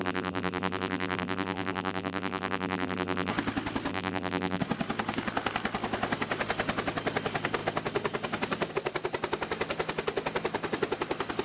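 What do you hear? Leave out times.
Bell UH-1 Iroquois (Huey) helicopter running at flight rotor speed.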